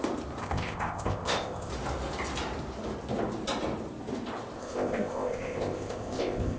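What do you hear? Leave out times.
Scraping, rustling and knocking of rope, gear, boots and clothing against rock during an abseil down a narrow shaft.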